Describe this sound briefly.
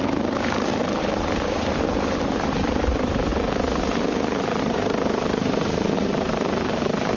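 Ornge AgustaWestland AW139 air ambulance helicopter flying low overhead: the rotor and turbines run steadily and loudly, with a thin high whine above them.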